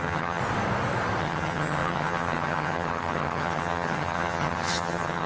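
Steady outdoor background noise beside an empty railway track, an even hiss with a faint low hum underneath. A few faint bird chirps come in near the end.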